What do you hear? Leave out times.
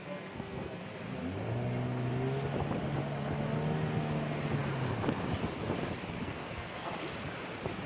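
Longboat running through river rapids: a steady rush of churning water and wind on the microphone.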